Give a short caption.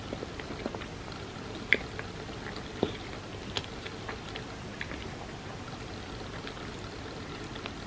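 Eating sounds of soft chocolate banana nicecream: mouth clicks, with a metal spoon clicking and scraping in the dish.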